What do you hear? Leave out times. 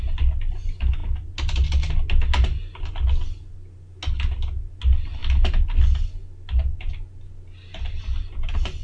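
Typing on a computer keyboard.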